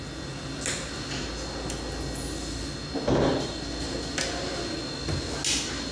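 A single dull thump about halfway through, with a faint sharp click before it and another near the end, over a steady low background hum.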